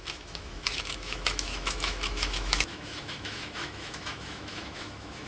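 Scissors cutting through newspaper: a quick run of sharp snipping clicks that thins out about two and a half seconds in.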